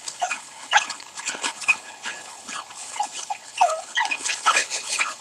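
A dog whining in short, high whimpers, with scattered light taps and clicks. It is eager to get at a chicken just out of its reach.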